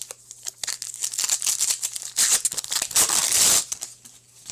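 Hockey trading cards being slid off a stack and flicked through by hand: a run of quick papery clicks and rustles that thickens into a louder sliding hiss about three seconds in, then stops.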